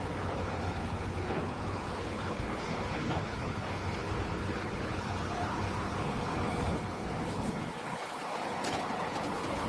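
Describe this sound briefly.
Heavy-equipment diesel engine running steadily as an excavator loads mud into a dump truck.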